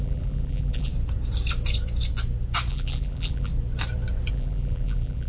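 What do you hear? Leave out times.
Light scattered clicks and scrapes of small parts being handled, as a thin white stick is worked inside a small bicycle seatpost part.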